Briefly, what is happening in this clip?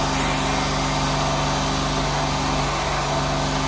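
Steady mechanical hum of a running motor, even and unchanging.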